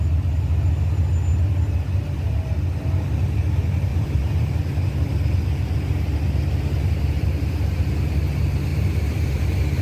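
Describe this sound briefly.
Diesel-hauled passenger train pulling out of the station, its coaches rolling past with a steady low diesel hum.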